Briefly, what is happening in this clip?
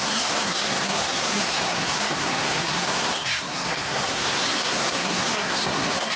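Steady rushing machine noise of a box-labelling line running, a plastic slat conveyor and a print-and-apply label applicator, with a faint low hum underneath.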